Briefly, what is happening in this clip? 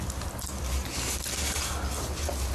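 Close-miked chewing and mouth sounds of someone eating sushi rolls, with a few faint clicks.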